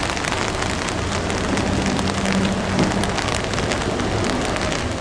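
Steady rain falling on a water surface, many small drops pattering into it, fading out near the end.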